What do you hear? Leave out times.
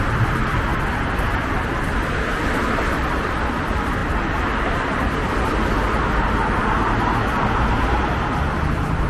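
Busy city street ambience: a steady wash of road traffic with people talking among it.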